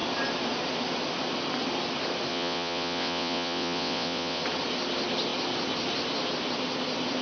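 Steady hiss and hum of a stationary 117-series electric train idling at the platform, its auxiliary equipment running. Insects chirp in rapid even pulses, about four a second, through the middle, with a light click near the end.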